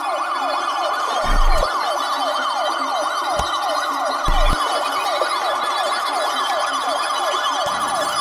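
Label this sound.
siren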